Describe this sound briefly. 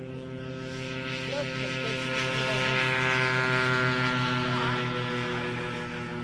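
Engine and propeller of a Belite ultralight on its takeoff run, lifting off and climbing past.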